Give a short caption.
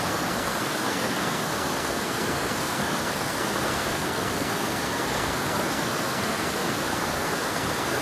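A river in flood after heavy rain, its muddy water rushing over rapids in a loud, steady, unbroken rush.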